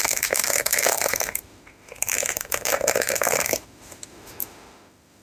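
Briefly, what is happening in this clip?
Stiff-bristled paddle hairbrush scratched and stroked close to the microphone.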